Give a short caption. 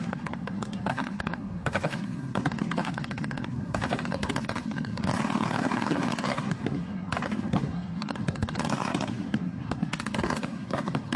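Blank-fire gunfire from a WWII reenactment battle: rapid machine-gun bursts and scattered single shots, over the steady running of the StuG assault gun's engine under the microphone.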